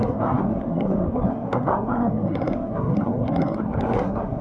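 Motorhome driving on the road, heard inside the cab: a steady rumble of engine and road noise with frequent small clicks and rattles from the van's fittings.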